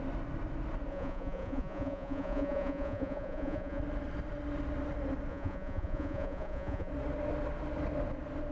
Lisboa, Portugal - 25 de Abril Bridge singing with the cars
My girlfriend driving and I am by her side recording the resonant ambient of the bridge made by the cars.
I used the MS mic of my ZOOM H6.
The audio footage is RAW, only have a fade in and out.